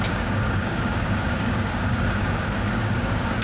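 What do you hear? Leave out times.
A fork clinks rapidly against a ceramic cup as eggs are beaten, over a steady mechanical hum.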